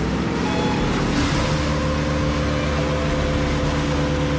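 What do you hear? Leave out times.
Wood chipper's engine running steadily, with a rushing noise that swells and fades several times over it.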